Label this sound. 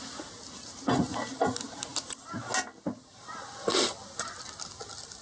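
vegetable cutter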